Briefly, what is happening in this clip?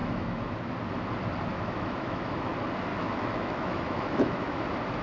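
Steady road and tyre noise with a low engine hum inside a moving car's cabin.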